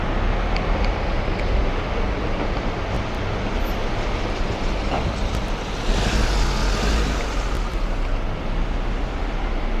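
Street traffic noise with a steady low rumble, and a vehicle passing with a rise and fall of tyre hiss about six seconds in.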